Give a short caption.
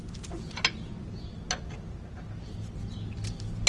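Metal hand tools clinking and tapping against metal car parts, in about a dozen sharp, irregularly spaced clinks, over a steady low hum.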